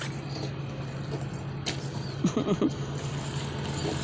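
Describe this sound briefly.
Hands working a tangled cast net, with soft rustling and light clinking of its chain weights as suckermouth catfish are picked out.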